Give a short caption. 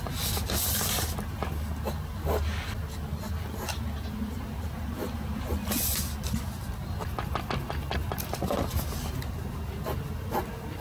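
Pencil drawing on paper over a steady low hum.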